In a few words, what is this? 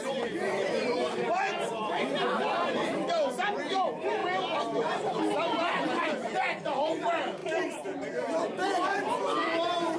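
crowd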